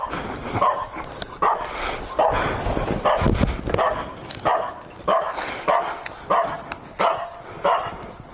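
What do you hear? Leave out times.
A dog barking over and over in short, quick barks.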